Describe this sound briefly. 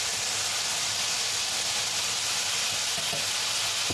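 Chicken sizzling as it fries in a pan: a steady hiss with a few small pops.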